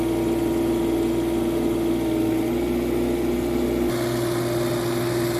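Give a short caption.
Kubota U-15 mini excavator's three-cylinder diesel engine running steadily as the machine tracks across mud, its pitch stepping slightly up and down as the hydraulics take load.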